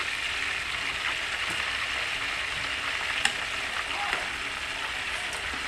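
Snakehead fish and frogs deep-frying in hot oil: a steady sizzle, with a few light clicks as metal tongs touch the pan and the food.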